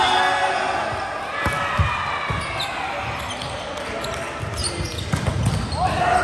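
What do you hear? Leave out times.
Volleyball players' voices calling and talking, echoing in a large sports hall, with a few sharp thuds of the ball being hit or bounced on the court.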